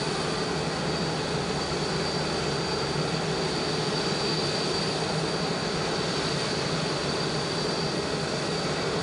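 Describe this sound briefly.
Boeing 777-200ER's twin jet engines at takeoff thrust on the runway: a steady low drone with a high, steady whine above it.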